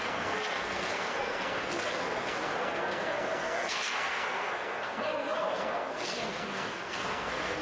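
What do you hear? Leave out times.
Live ice hockey play in an indoor rink: a steady, echoing din of indistinct shouting and chatter, broken by sharp knocks and clacks of sticks and puck and the odd thud against the boards.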